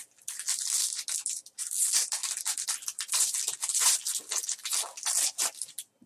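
Foil wrapper of a Bowman Chrome baseball card pack being torn open and crinkled by hand. The crackling is thickest from about one and a half to five and a half seconds in, then dies away.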